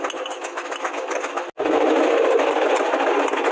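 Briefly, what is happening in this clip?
Hand hammer beating a rebar spear prong on a steel anvil in quick, continuous blows, forging the tines.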